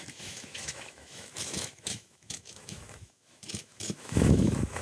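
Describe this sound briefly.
Pennies being pushed and slid around on a textured tabletop by fingertips: scattered small clinks of coin on coin and light scraping.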